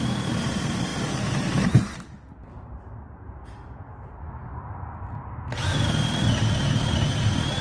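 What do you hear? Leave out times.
Cordless drill boring two holes right through a thick plank of dressed timber.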